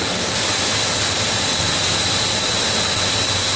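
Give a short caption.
Steady hissing and humming of a running PVC hose extrusion line, from the extruder drive motors and the water sprays of the cooling trough, with a faint high whine over it.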